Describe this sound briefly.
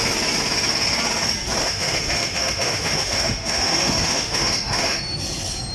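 Toyota engine's belt-driven pulleys running with a steady high-pitched squeal over the engine noise, the kind of squeal that points to a dry pulley bearing or a slipping belt. There are a few dull knocks along the way.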